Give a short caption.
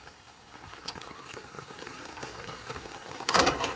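Steady rain falling on pavement.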